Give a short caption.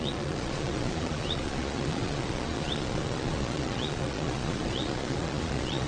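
Mountain stream flowing with a steady rushing noise.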